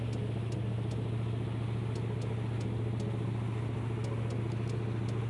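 Motorboat engine running steadily under way, a loud low drone over a constant rush of water and wind.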